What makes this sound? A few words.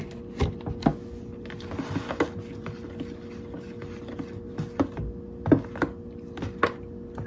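utensils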